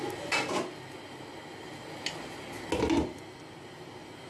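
Glass pan lid with a metal rim clinking against a frying pan as it is put on to cover the pan: a short clink about half a second in, then a louder clattering knock around three seconds in as the lid settles.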